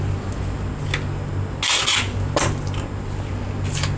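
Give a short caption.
Adhesive plaster tape being pulled off its roll and torn in several short rips.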